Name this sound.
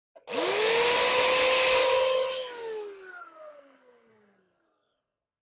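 grinder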